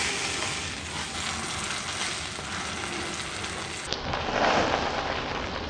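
Sous vide ribeye steak sizzling as it sears in hot oil in a cast iron skillet. The sizzle is steady, changes abruptly about three and a half seconds in, and eases off near the end.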